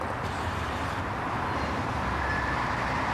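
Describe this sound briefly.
Steady outdoor background rumble and hiss.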